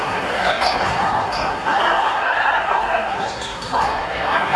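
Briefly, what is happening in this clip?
Boys' shouting and calling during volleyball rallies in an echoing sports hall, with the thuds of the ball being struck.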